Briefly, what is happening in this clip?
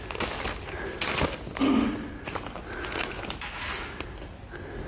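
Paper or tissue crinkling and rustling as it is handled, in irregular bursts with a few sharper crackles.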